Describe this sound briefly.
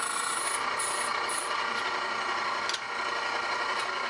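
Drill press running with its bit pressed against a hardened, heat-treated 1095 and 15N20 steel knife tang, spinning and rubbing without cutting because the steel is too hard for the bit.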